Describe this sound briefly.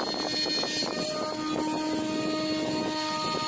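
Radio-controlled model fighter jet's motor running with a steady whine as it flies low overhead, with wind buffeting the microphone.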